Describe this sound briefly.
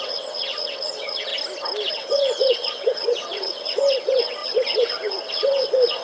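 Wild natural soundscape: insects trill with a steady, fast, high pulse while birds chirp.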